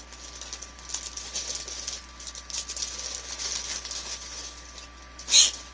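Crinkling and rustling of a small plastic toy wrapper being handled and opened, with one short, louder crackle near the end.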